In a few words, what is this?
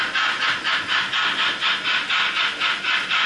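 model train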